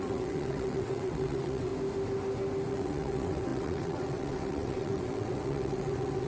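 Fibre carding machines running: a loud, steady mechanical hum with a constant mid-pitched whine over a low rumble, unchanging throughout.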